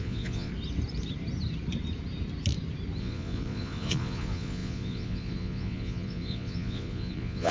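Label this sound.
golf driver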